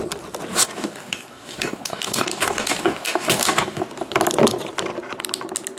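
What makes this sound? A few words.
plastic toys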